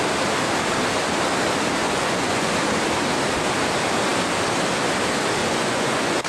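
Fast-flowing Parvati River rushing over rocks as whitewater, a steady, even rush of water. It cuts off suddenly near the end, giving way to a slightly quieter hiss.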